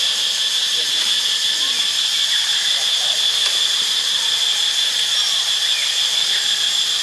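Steady high-pitched insect drone, with a few faint short chirps scattered through it.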